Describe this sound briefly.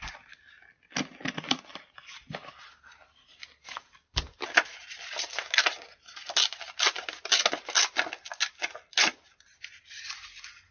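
Thin newspaper-print collage paper rustling as it is handled, and torn by hand with crackly ripping strokes, in several spells separated by short pauses.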